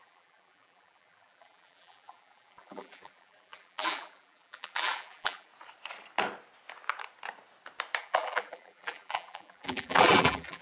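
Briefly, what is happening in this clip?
Plastic food-storage containers and kitchenware being handled: scattered clacks, knocks and lid clicks.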